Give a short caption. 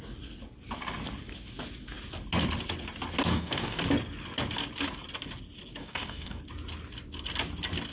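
Irregular clicks, knocks and plastic rattles of an HP 4001 laser printer's covers and parts being handled during fuser removal.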